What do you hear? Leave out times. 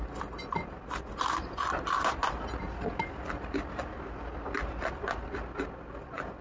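Close-up crunching and chewing of pieces of charcoal: bursts of sharp, crisp crunches with short pauses between them.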